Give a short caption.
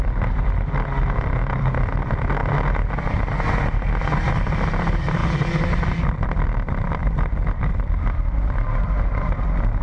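Enduro stock car's engine heard from inside the cabin under racing.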